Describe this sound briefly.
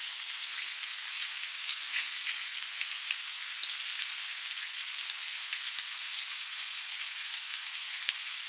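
Steady rain falling, an even hiss with many scattered sharp ticks of individual drops.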